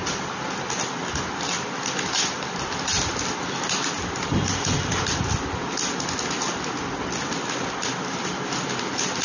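Clear plastic packaging crinkling and crackling as a child pulls at a pack of socks, with irregular sharp clicks, the loudest near the end.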